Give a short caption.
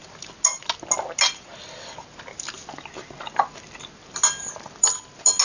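Cutlery tapping, clinking and scraping on dishes during a meal, in irregular sharp clicks.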